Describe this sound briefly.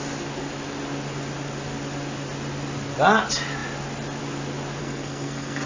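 Scattered sharp metal clinks and taps as a Royal Enfield Bullet's clutch parts, the pressure plate and its springs, are handled and fitted by hand, over a steady low hum.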